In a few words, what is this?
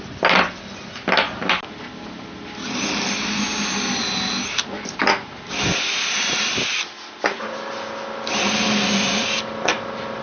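electric drill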